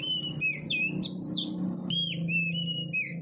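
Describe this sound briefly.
Caged male oriental magpie-robin (kacer) singing loud runs of quick, sweeping whistled notes.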